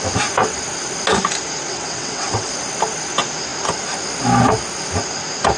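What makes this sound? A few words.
hand saw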